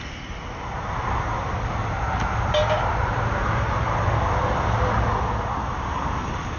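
Portable gas-canister camping stove burning with a steady rushing hiss once lit. About two and a half seconds in, a metal pot clinks as it is set on the burner.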